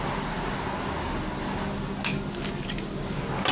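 A sharp single click about two seconds in, then a louder quick cluster of clicks and knocks near the end, over a faint steady hiss: handling noise as the long-nosed lighter is taken out of the toy steam engine's firebox once the fuel is lit.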